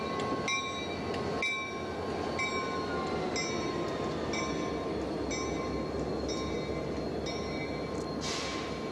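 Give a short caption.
CSX diesel-hauled train rolling past and moving away.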